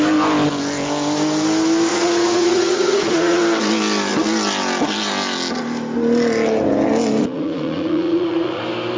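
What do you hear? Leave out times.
Porsche 991.2 GT3 Cup race car's naturally aspirated 4.0-litre flat-six at full throttle, its pitch climbing as it revs out and dropping away, several times over.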